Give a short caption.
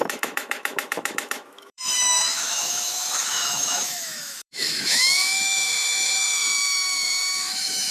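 A hammer tapping rapidly and evenly on sheet-metal roof flashing.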